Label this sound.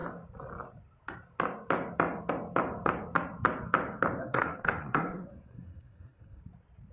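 mortar and pestle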